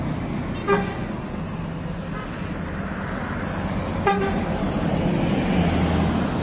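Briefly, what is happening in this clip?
Road traffic passing close by.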